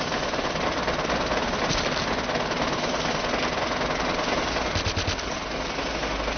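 Loud, continuous, rapid mechanical rattling and clatter, dense and without letup.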